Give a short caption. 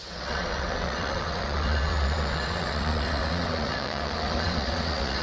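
Amtrak Pacific Surfliner bilevel passenger cars rolling past at close range as the train pulls out, with a steady rush of wheels on rail.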